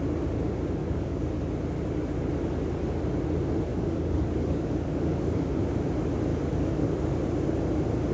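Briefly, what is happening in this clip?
Steady rushing of sea surf and wind on the microphone, an even low noise with no distinct events.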